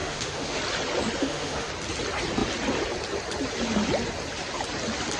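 Steady, low outdoor noise haze, with faint distant voices about four seconds in and a couple of faint ticks.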